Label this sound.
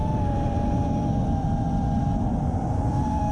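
drone motor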